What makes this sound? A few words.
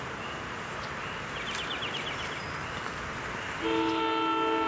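train horn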